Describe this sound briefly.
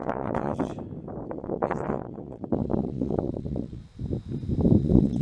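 Outdoor wind noise on the microphone with rustling of leaves: an uneven noise that rises and falls.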